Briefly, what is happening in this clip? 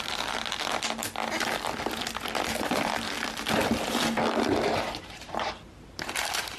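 Plastic film and packaging crinkling and tearing in bursts as an instant noodle cup is unwrapped and its seasoning packets handled.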